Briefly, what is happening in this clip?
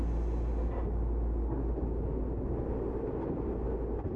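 Shizuoka Railway 1000 series resistance-controlled electric train running along the line, heard from inside the car: a steady heavy rumble of wheels on rail and running gear.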